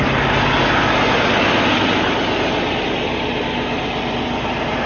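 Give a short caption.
Peterbilt 389 semi truck's diesel engine idling steadily.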